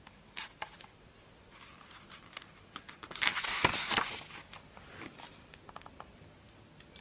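Picture-book page being turned by hand: a few light taps and paper rustles, then a paper swish about halfway through, followed by faint ticks.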